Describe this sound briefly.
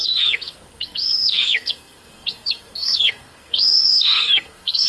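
Raptor nestlings begging for food.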